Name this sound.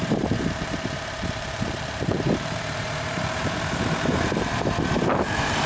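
tractor engine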